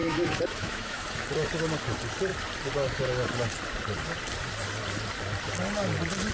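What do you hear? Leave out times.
Water running and splashing steadily from a stone village fountain under the indistinct talk of a group of people.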